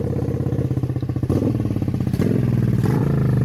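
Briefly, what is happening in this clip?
Cruiser motorcycle engine running after being started, its note rising and falling with the throttle as the bike is ridden.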